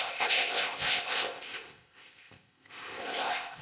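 Rasping, scraping strokes of something being rubbed or scraped hard. They run for about two seconds, pause briefly, then one more stroke follows near the end.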